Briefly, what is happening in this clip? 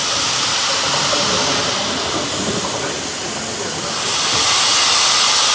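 The Sir William Prescott triple-expansion steam engine running.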